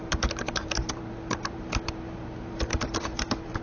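Typing on a computer keyboard: runs of quick keystrokes with short pauses between them, over a faint steady hum.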